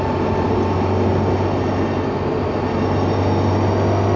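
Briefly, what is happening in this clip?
Car gearbox whining while driving: several high thin whine tones rise slowly in pitch with road speed, over the steady engine drone. The whine is the sign of a faulty, whining gearbox.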